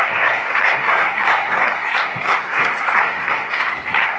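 Theatre audience applauding.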